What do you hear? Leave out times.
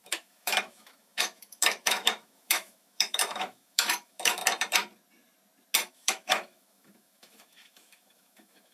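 Metal wrenches clicking and clinking on brass fittings as pressure gauges are tightened into their brass blocks. The clicks come in quick runs.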